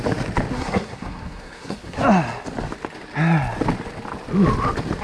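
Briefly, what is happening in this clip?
Electric mountain bike (Specialized Turbo Levo) riding fast down a rocky trail: tyres crunching over stones and dry leaves, with a continuous rattle of the bike and frequent knocks.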